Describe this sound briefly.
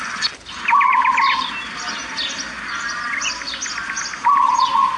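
Small birds chirping repeatedly outdoors.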